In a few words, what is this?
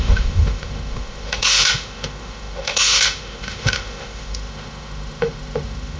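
staple gun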